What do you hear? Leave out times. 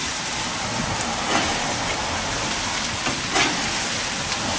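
Hamburger patties sizzling on a grill grate over a hot charcoal fire, a steady hiss, with a few scrapes and clicks of a big metal spatula against the grate as the burgers are flipped.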